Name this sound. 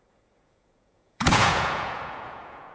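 firework shell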